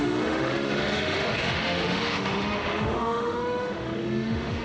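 Racing motorcycle engines accelerating hard, their pitch climbing steadily as they pull away through the gears.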